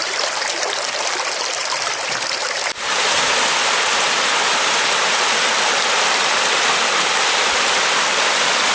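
River water rushing in two takes: a lighter flow with small ticks and splashes for about three seconds, then a cut to a louder, even rush that stops abruptly near the end.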